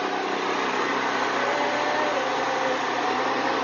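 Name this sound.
generator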